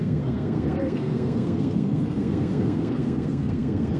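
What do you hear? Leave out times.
Long intermodal freight train of container wagons rolling past close by: a steady, loud rumble of wheels on rail.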